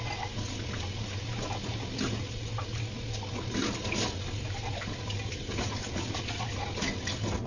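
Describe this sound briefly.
Kitchen tap running into a stainless steel sink, water splashing as a small steel pot is rinsed under it, with scattered light clinks.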